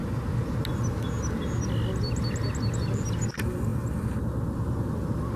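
Steady low outdoor rumble with a small bird chirping a quick run of short, high notes between about a half and three seconds in.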